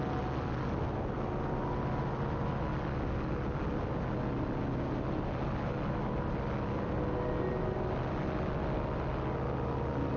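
Tandem paramotor trike's propeller engine running steadily in flight, with an even, unchanging drone.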